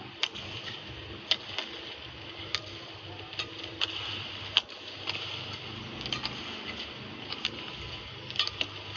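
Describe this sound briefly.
Badminton rally.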